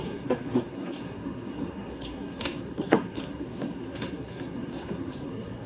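A few scattered light clicks and taps as fingers work rice on a stainless-steel plate, over a steady low background hum.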